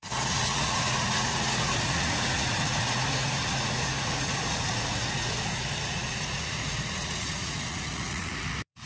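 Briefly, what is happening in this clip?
Ursus C-360 tractor's four-cylinder diesel engine running steadily while mowing with a rotary mower, in several stretches separated by short silent cuts.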